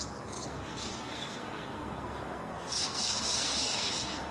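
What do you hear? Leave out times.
Bull-headed shrike calling in short, sharp, high notes scattered irregularly.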